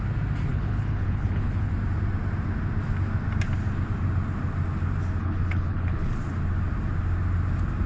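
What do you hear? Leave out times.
City bus running along a street, heard from inside the passenger cabin: a steady low engine hum with road noise.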